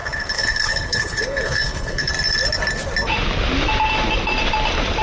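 A bird dog's collar bell ringing and jingling as the dog moves through the brush, its ring sustained at first and then coming in short repeated tinkles after a cut about three seconds in.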